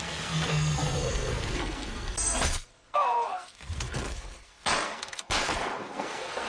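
Film action soundtrack: water pouring and splashing, then several sudden loud cracks like gunshots, each cutting off sharply, with a man's brief vocal cries in between.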